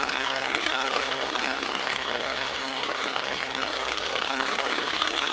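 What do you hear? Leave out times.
Boeing-Stearman Model 75 biplane's radial engine running in flight under heavy wind rush over the wing-mounted microphone.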